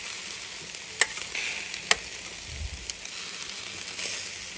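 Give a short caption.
Food sizzling as it fries in hot oil in a pan, a steady hiss with a few sharp clicks scattered through it.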